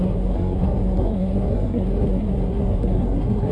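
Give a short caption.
Vehicle engine running steadily with tyre and road rumble, heard from inside the cab while driving on a dirt road.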